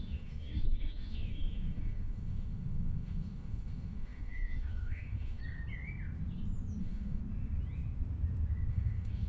Bruxelles, Cimetière du Dieweg / Brussels, Dieweg cemetary / World listening day : World listening day. A few birds, rather quiet in this abandonnes-d cemeary.